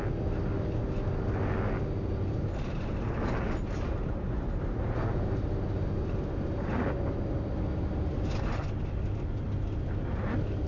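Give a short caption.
MAN truck's diesel engine running steadily on the move, with a constant low rumble and wet road and wind noise.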